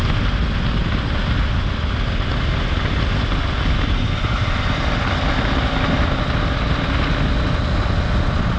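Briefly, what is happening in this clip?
BMW F800GS parallel-twin engine, on its original stock exhaust, running steadily under way as the motorcycle is ridden.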